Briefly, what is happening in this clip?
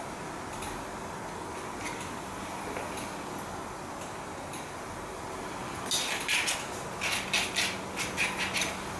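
Metal painting knife scraping and tapping as acrylic paint is picked up from a palette plate and dabbed onto paper, with scattered small clicks.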